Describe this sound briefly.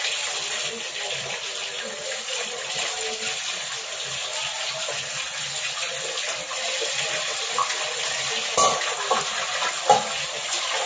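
Water running in a sink as a rice pot is rinsed by hand with water only, no soap.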